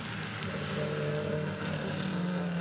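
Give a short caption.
Several classic Mini race cars with BMC A-series engines accelerating hard through the bends.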